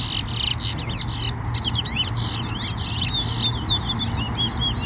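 Caged songbird singing a long, fast run of short, high chirping notes, turning about halfway through into a quick rhythm of hooked notes at several a second.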